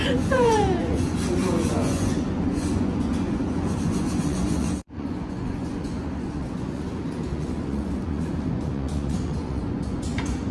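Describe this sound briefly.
Steady low hum of a restaurant's ventilation and extractor hood over a buffet counter, with a few light clicks and clinks of dishes and serving utensils.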